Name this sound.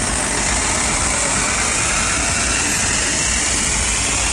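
electronic music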